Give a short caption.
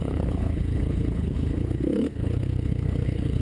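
Kawasaki KLX dirt bike's single-cylinder four-stroke engine under way on a trail ride, its note rising and falling as the throttle opens and closes, with a couple of brief dips.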